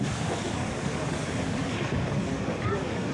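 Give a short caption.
Steady wind noise on the microphone, with faint voices talking in the background.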